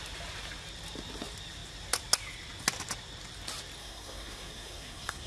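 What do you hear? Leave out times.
Water sloshing and splashing as monkeys swim, over a steady background hiss.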